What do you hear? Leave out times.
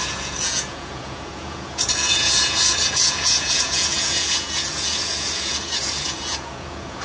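A steel bicycle rim being ground against a spinning abrasive wheel on a motor spindle, a hissing metal-on-wheel scrape.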